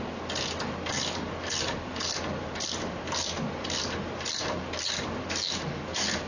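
Hand ratchet clicking in a steady run of back-and-forth strokes, about two a second, as it spins off the nut at the lower end of a front shock absorber. The stubborn nut is now backing off freely.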